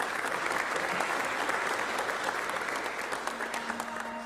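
Audience applauding, a dense steady clapping that tapers off slightly toward the end.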